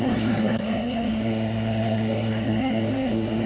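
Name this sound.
goose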